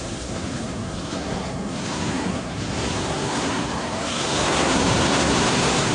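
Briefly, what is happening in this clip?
Small Baltic Sea waves breaking and washing up a sandy beach.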